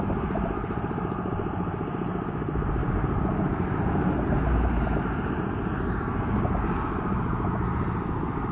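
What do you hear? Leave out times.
Loud, steady wind rumble on an exposed camera microphone, mixed with road noise from traffic on the bridge.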